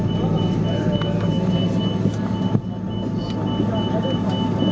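Steady cabin hum of an Airbus A330-200 on the ground, with a steady whine and an evenly repeating high beep that comes from the crew rest. A single handling knock about three seconds in as the camera is covered.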